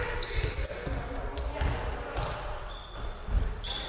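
Basketball bouncing on a hardwood gym floor, irregular thuds, with short high squeaks of sneakers on the court.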